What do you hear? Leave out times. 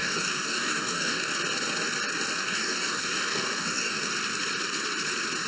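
Members of parliament applauding steadily in a standing ovation: dense, even clapping from a large crowd.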